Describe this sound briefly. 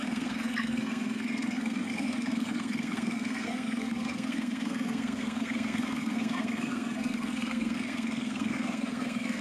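A steady low machine hum that holds unchanged throughout, with a few faint clicks.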